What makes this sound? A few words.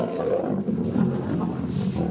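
lion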